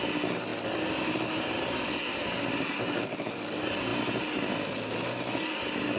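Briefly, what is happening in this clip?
Electric hand mixer running steadily.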